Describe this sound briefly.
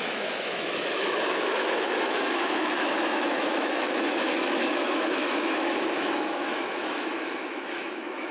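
Jet engines of a Boeing 787-9 Dreamliner on final approach, a steady noise growing louder as the airliner comes in low and passes.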